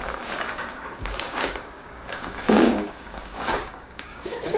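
Built-in foot pump of an inflatable camping air mat pressed repeatedly by bare feet, about five puffs of air forced through the valve with nylon fabric crinkling, roughly one a second. The loudest, just under three seconds in, is a buzzing, fart-like blurt of air.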